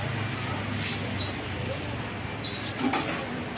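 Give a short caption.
A metal ladle knocking and clinking against a steel stockpot and ceramic bowls as broth is served, a few separate clinks over a steady background rumble and voices.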